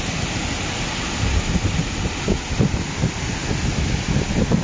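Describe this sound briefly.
Waterfall rushing steadily as it cascades over rock into a pool, with wind buffeting the microphone in uneven low gusts.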